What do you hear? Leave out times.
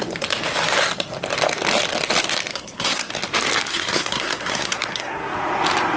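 Dry instant noodles crunched and crushed in their crinkly plastic packets and tipped into an electric kettle, in many sharp crackling crunches.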